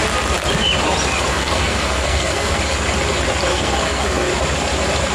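Steady noise of running water pouring into the pond. A single sharp click comes near the end.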